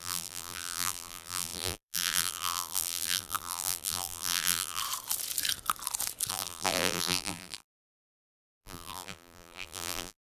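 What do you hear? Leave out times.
Crunchy eating sounds, bites and chewing, in short edited snippets cut apart by moments of dead silence, with short falling squeaky tones mixed in.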